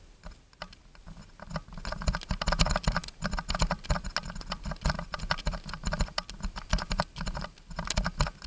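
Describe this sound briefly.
Mountain bike clattering and ticking as it rolls fast down a rough dirt trail: rapid, irregular rattling from the bike and its mounted camera jolting over bumps.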